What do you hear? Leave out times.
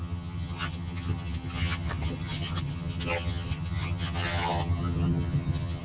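French bulldog breathing noisily as it walks on a leash and sniffs along the pavement.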